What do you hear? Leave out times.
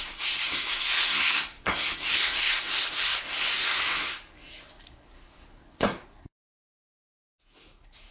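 Sandpaper rubbed by hand in quick strokes along the edges of a plywood piece.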